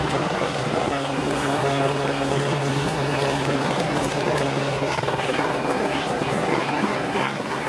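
A steady engine drone with a constant low hum, holding an even level throughout.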